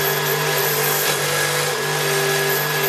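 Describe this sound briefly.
Belt grinder running with a steady motor hum while a steel longsword blade is ground against the belt, the grinding hiss rising and falling as the blade is worked.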